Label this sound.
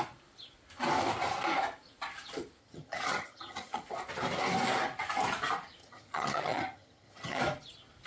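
plastering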